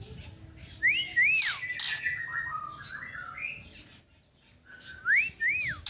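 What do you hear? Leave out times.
White-crowned shama calling: loud, sharp clicks mixed with short whistled notes that rise and fall, often in quick pairs, and a few scratchy, falling chattering phrases.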